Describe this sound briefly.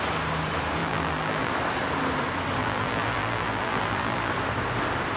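Steady traffic noise of a busy multi-lane freeway: an even wash of tyre and engine sound from many cars passing.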